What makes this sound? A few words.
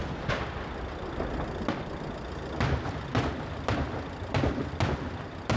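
fireworks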